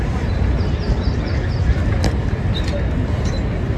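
Steady low rumble of outdoor background noise. About a second in, a small bird gives a quick run of five short high chirps, and a faint click follows about two seconds in.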